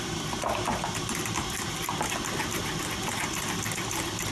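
Thick, spicy egg-and-chili marinade being stirred in a ceramic bowl, giving light, irregular clicks and taps against the bowl.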